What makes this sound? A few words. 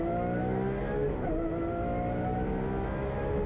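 car engine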